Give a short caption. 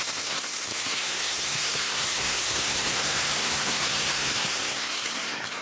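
A bundle of Category 1 consumer fireworks going off together on paving.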